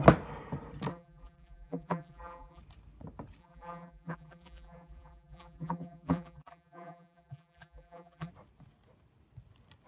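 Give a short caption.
A pan and spatula knocking and clinking against a glass baking dish as a sticky puffed-rice and marshmallow mix is scraped out.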